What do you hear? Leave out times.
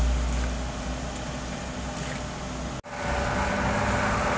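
Diesel engines of road-paving machinery (a Sumitomo asphalt paver and dump trucks) running with a steady hum.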